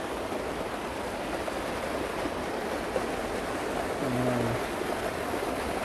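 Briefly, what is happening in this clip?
Hot spring water running steadily over white travertine terraces, an even rushing hiss.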